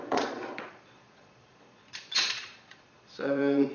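Two sharp metal clacks about two seconds apart from a Mossberg 500 pump-action shotgun as it is unloaded of Aguila 12-gauge mini shells. A short hummed voice comes near the end.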